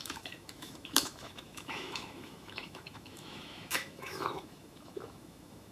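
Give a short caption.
Close-miked drinking from a thin plastic water bottle: scattered sharp clicks and crinkles of the bottle being handled.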